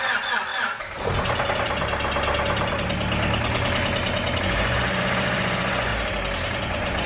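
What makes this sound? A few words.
car engine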